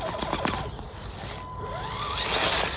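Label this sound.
RC car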